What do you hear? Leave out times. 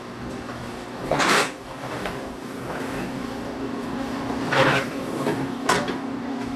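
A plastic folding step stool being pushed across a tile floor by a toddler, scraping and knocking on the tiles and against the oven front.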